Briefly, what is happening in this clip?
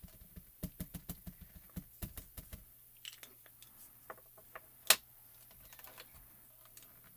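Light rapid tapping and small plastic clicks of a dye ink pad being dabbed onto a clear photopolymer stamp.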